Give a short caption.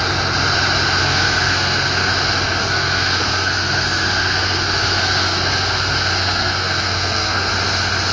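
New Holland combine harvester working a grain field: its engine and threshing machinery run in a steady, loud drone with a low hum and high whines over it.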